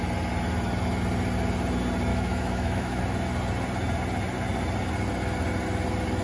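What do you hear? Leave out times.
Front-loading washing machine spinning its drum: a steady low rumble with a motor hum that climbs slowly in pitch and grows a little louder as the spin speed builds.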